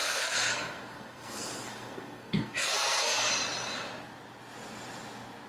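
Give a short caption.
A woman breathing hard from exertion while doing fast bodyweight exercise.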